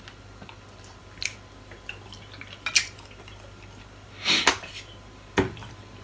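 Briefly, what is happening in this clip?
Close-miked eating: a man chewing and biting seafood and spaghetti, with scattered short clicks and small knocks throughout.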